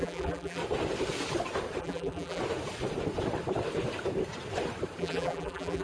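Wind buffeting the microphone in a rough, uneven rush, with sea water washing against the inflatable boat's hull.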